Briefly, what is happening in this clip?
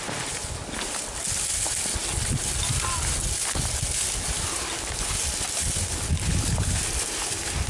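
Javelinas (collared peccaries) at close range giving low grunts, with scattered sharp clicks and rustling.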